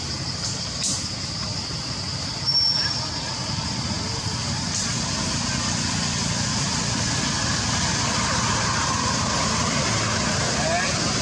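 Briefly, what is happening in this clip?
Steady low outdoor rumble, like road traffic.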